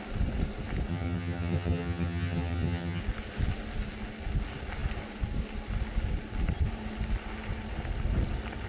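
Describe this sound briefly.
Wind buffeting the microphone of a camera carried on a moving bicycle, a gusty low rumble, over a steady low hum.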